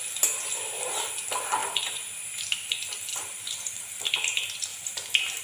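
Hot oil sizzling in a metal kadhai while fried cauliflower florets are scooped out with a metal spoon, which scrapes and clicks against the pan many times.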